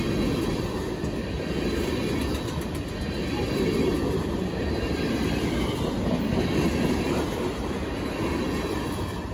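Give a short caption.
CSX freight train's boxcars and tank cars rolling past close by, steel wheels clacking over the rail joints in a steady, repeating rhythm.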